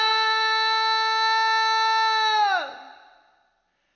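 A singing voice, unaccompanied, holding one long high note that drops in pitch and fades out a little before three seconds in.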